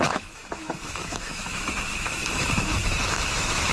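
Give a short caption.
Mountain bike rolling over a dirt trail, filmed from the bike: a steady rumble of tyres and frame rattle.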